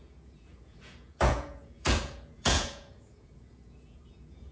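Three loud bangs in quick succession, about two-thirds of a second apart, each with a short ringing tail.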